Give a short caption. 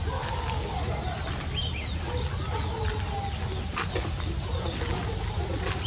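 Outdoor background: a steady low rumble with faint distant animal calls and a few sharp clicks.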